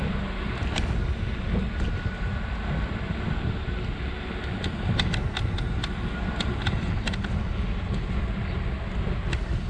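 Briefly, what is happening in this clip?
Wind buffeting the microphone and road rumble while riding a scooter along a city street, with scattered clicks throughout. Car traffic passes.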